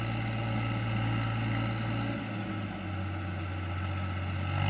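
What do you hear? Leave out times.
Eicher 5660 tractor's three-cylinder diesel engine running steadily under load as it pulls through deep mud.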